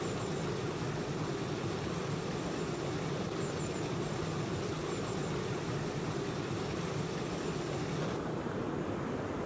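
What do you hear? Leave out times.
Steady rush of a small stream cascading over rocks.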